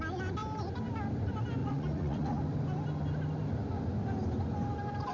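A woman's voice talking over the steady low rumble of a moving car, heard from inside the cabin.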